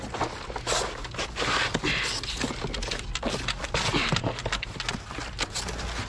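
Cardboard box being handled and pulled open while a framed mirror with a metal chain is slid out of it: irregular scraping, rustling and light knocks, over a steady low hum.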